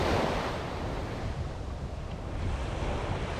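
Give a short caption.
Surf washing up a sandy beach.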